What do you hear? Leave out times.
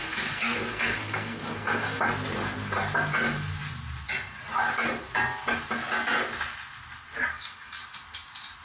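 Sliced garlic and ginger sizzling in hot oil in a wok, with a spatula scraping and knocking against the pan in quick, irregular clatters.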